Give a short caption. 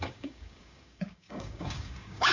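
Small dogs and a pug puppy barking at their own reflections in a mirror: short, sharp barks again and again.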